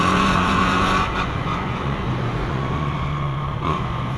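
Honda CG 125 Fan's single-cylinder four-stroke engine running steadily while the motorcycle cruises down a street.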